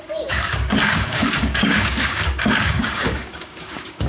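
NAO humanoid robot walking a few steps: its feet tap on the floor with each step over the whir of its joint motors. This starts about half a second in.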